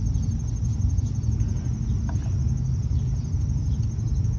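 Insects chirping steadily in the background, a rapid, even, high-pitched pulsing trill, over a low steady rumble, with a couple of faint light ticks.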